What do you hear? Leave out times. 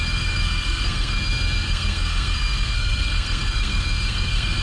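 Car engine idling during cold-start warm-up with its electric secondary air injection pump running, a steady whir with a high-pitched tone over the low idle. The pump is blowing air into the exhaust ports to help the catalytic converter light off.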